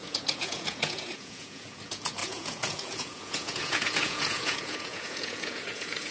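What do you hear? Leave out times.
LEGO trains running on plastic track, their wheels clicking in rapid bunches as they pass over rail joints and the crossing, over a faint steady hum from the battery-powered train motors.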